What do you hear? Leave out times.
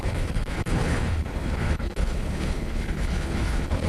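Indian FTR 1200's 1203cc V-twin running under way, heard through heavy wind rumble on a helmet-mounted microphone. The engine note rises a couple of times as the bike picks up speed.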